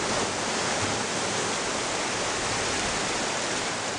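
Surf breaking and washing over the rocks of a rocky shore: a steady, loud rush of seawater.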